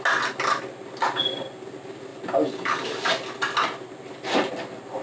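Kitchen utensils being handled: a string of short knocks and clinks, one with a brief high ring about one and a half seconds in.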